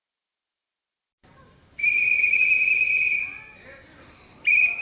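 A whistle blown twice: one long, steady blast of about a second and a half, then about a second later a short, sharp blast that is the loudest thing here.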